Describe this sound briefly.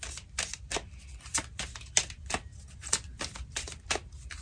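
Tarot cards being shuffled by hand.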